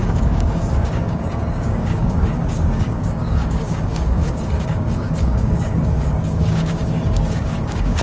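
Steady low rumble of a car driving along at road speed, heard from inside the cabin: engine and tyre noise.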